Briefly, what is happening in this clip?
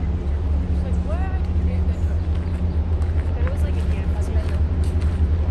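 Shuttle bus engine running with a steady low hum, with faint voices in the background.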